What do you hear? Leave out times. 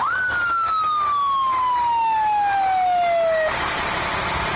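Fire truck siren yelping in quick rising sweeps.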